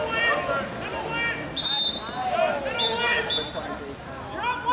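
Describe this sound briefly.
Spectators shouting and calling out over one another during a water polo game, with players splashing in the pool.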